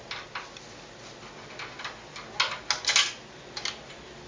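Small metallic clicks and taps as a screwdriver works the motherboard screws out of a NAS's metal chassis: a few light ticks, then a quick cluster of sharper clicks about three seconds in.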